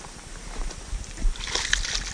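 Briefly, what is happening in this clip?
Splashing and sharp knocks as a black bass is handled at the water's edge and dropped back into the water, over a low rumble on the microphone.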